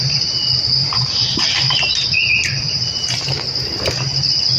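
Steady high-pitched chirring of insects, such as crickets, with a few faint clicks and a short chirp about two seconds in.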